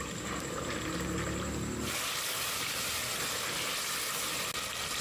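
Beef pasanday and masala sizzling in the pot on a high flame, the bhuna stage in which the leftover water is cooked off. The sizzle turns suddenly louder about two seconds in.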